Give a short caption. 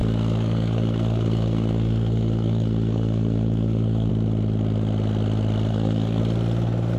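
Tractor engine running steadily, heard from the hood right beside its upright exhaust stack.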